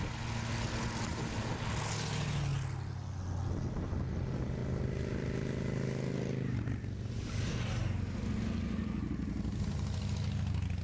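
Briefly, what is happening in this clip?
A column of motorcycles, a trike and cruiser-style bikes, riding past one after another, their engines rising and falling in pitch as each goes by.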